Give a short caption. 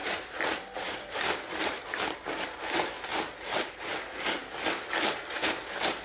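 Ice rattling and grinding in a plastic jar with a red lid as it is shaken hard by hand in a quick, even rhythm, the stage of shaking ice and salt around the mix to freeze shaken ice cream.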